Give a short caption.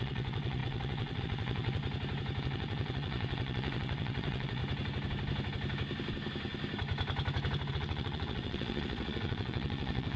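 Long-tail boat's engine running steadily under way, a loud, rapid, even beat of exhaust pulses.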